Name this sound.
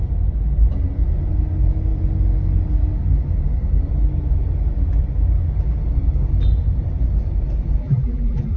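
car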